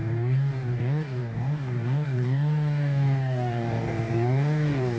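Polaris 800 RMK snowmobile's two-stroke engine, fitted with an MBRP exhaust, idling and revved in quick throttle blips: several short blips in the first two and a half seconds, a longer rev, then one more blip near the end, dropping back to idle in between.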